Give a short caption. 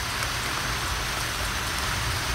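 Steady, faint hiss of light rain falling, with a few small drop ticks and a low rumble underneath.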